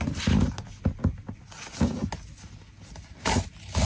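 Paper pages of a handmade journal being handled and a fabric ribbon pulled through punched holes in the stacked pages: short, scattered rustles and scrapes with a few light knocks.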